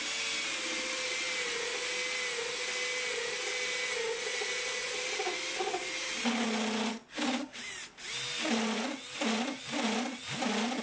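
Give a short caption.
Cordless drill boring out the inside of a polyurethane sway bar bushing with a 7/8-inch bit.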